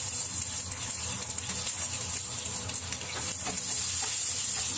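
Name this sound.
frying oil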